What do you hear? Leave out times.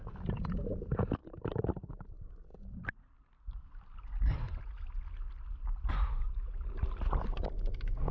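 Muffled underwater water noise picked up by a diver's camera: low gurgling and sloshing with irregular knocks and swells as the spearfisher moves through the water.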